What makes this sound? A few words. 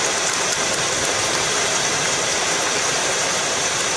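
thunderstorm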